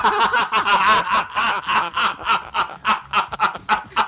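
People laughing hard in rapid, rhythmic pulses of about four to five a second.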